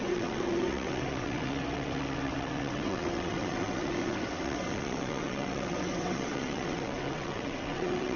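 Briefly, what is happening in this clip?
John Deere 1023E compact tractor's three-cylinder diesel engine running steadily while the tractor is driven slowly and turned, its tones shifting up and down in pitch as it manoeuvres.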